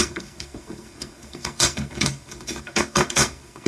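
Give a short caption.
Irregular clicks and light plastic knocks as a cassette deck's plastic cassette door assembly is handled and worked into place on the metal front fascia.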